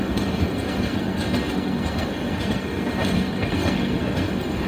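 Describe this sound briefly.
Passenger coaches of an express train rolling steadily past on departure: a continuous rumble of wheels on rail with a low steady hum.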